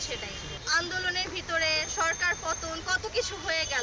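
Speech: a young woman talking in Bengali, with a steady low background rumble.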